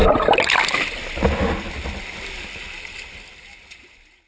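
Water splashing and sloshing around a GoPro in its dive housing as it moves at the surface, with several knocks and splashes in the first second. The sound then dies away to silence over about three seconds.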